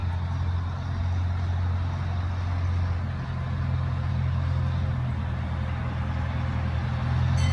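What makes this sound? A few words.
miniature train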